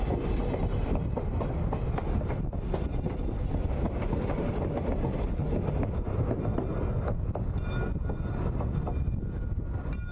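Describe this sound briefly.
Steam locomotive and the cars behind it rolling past close to the rails.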